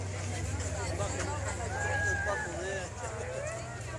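A car engine running at low revs with a steady deep rumble, under crowd chatter.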